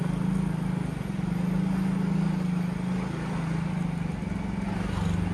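Yamaha motorcycle's engine running steadily while being ridden, heard from the rider's seat, with its hum dipping briefly a couple of times.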